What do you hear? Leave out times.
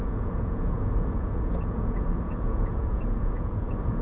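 Steady low road and engine rumble of a car being driven, heard from inside the cabin.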